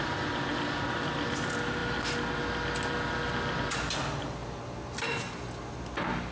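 Mori Seiki MS-850 engine lathe running in low range at about 82 RPM: a steady gear hum with a faint whine. Past the middle, three sharp metallic clunks come as the controls are worked to change speed, and the running sound drops quieter.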